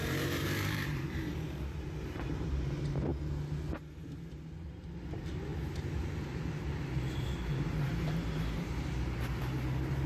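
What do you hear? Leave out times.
Car engine and road noise heard from inside the cabin as the car pulls out into traffic and drives on.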